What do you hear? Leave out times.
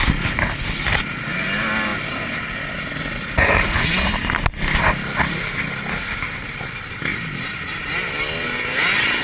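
Several dirt bike engines revving, their pitch rising and falling as they ride around a dirt track.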